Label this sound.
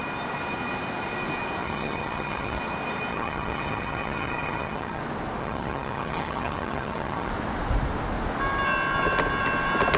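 crossing bell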